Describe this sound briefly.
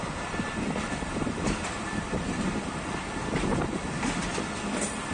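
Pakistan Railways passenger train rolling along the track, heard from the coach: a steady rumble of wheels on rail with scattered clicks and knocks as the wheels pass over rail joints.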